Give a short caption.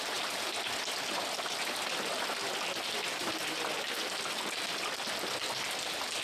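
Steady rain falling, a continuous hiss dotted with many small ticks of individual drops landing close by.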